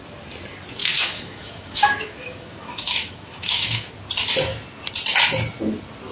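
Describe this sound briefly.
Red onion being cut by hand with a small knife, the pieces dropping into a steel mixer-grinder jar.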